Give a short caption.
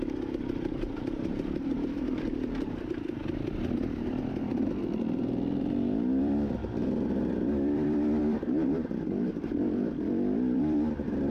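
Enduro dirt bike engine heard from the rider's own bike, revving up and down as it picks its way over rocky single-track.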